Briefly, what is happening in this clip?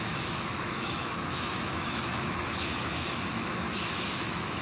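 Car wash machinery running: a loud, steady roar of noise with no breaks.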